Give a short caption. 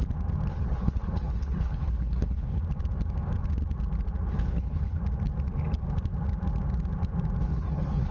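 Steady wind rumble and road noise on a bicycle-mounted action camera's microphone while riding at race speed in a pack of road bikes.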